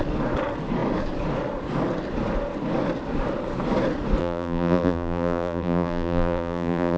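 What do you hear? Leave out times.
Longboard's urethane wheels rolling over asphalt: a steady rumble of wheel noise, with wind buffeting the microphone.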